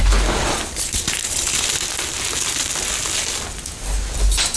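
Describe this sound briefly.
Hands squeezing and crumbling gravelly soil mixed with powdery gym chalk: a continuous gritty crunching and crackling of grains, with a few dull thumps as the hands press into the ground.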